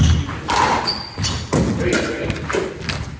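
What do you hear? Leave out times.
Pickleball rally on a hardwood gym floor.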